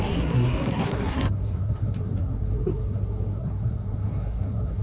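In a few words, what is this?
plastic bag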